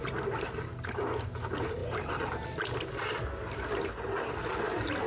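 A hand swishing and splashing a small amount of water in a plastic bucket, stirring to dissolve fertilizer granules. Irregular sloshing with a few sharper splashes.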